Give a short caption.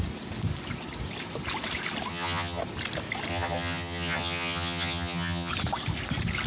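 Small dog wading in a shallow plastic kiddie pool, the water sloshing and splashing in a constant run of small splashes as it moves about and noses at the water.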